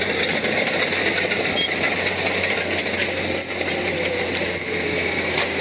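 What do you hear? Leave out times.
Komatsu crawler bulldozer working: its diesel engine runs steadily under load over the clanking of its steel tracks.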